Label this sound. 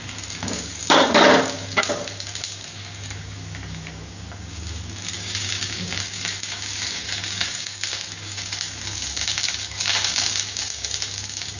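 frying food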